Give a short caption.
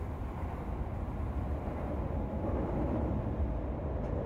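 Electric commuter train on the Keio–Toei Shinjuku Line through service running steadily, heard from inside the carriage: a continuous low rumble of wheels on rail and running gear, without stopping.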